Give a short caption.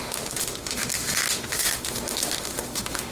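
Clear plastic packaging crinkling and crackling in irregular bursts as sheets of dot stickers are handled and slid back into it.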